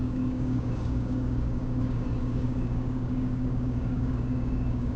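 Steady low hum of a shop's cooling equipment, refrigerated cases and air handling, holding one unchanging pitch.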